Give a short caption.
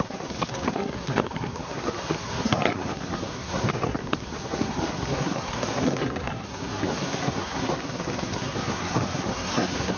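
Sikorsky CH-53E Super Stallion heavy-lift helicopter, its three turboshaft engines and main rotor running steadily as it flies with an underslung load.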